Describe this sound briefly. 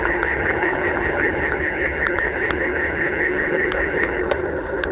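Bicycle riding along a paved road: wind on the camera microphone and tyre and road noise.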